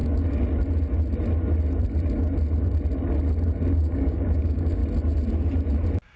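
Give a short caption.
Steady rushing wind noise on the microphone of a bicycle-mounted camera while riding, mixed with road traffic.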